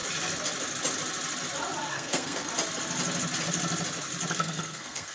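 Treadle sewing machine running steadily as it stitches cloth, a low mechanical whirr with light ticking from the mechanism. A sharp click near the end.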